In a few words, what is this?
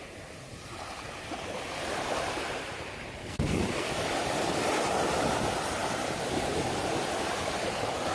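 surf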